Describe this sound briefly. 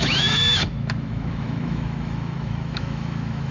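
Cordless drill/driver run in two short bursts, its motor whining up in pitch and holding briefly each time, as it works fasteners on a truck's air-intake housing during an air filter change. A steady low hum sits underneath.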